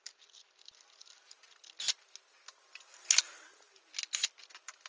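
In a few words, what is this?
screws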